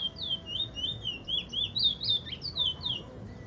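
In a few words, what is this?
bullfinch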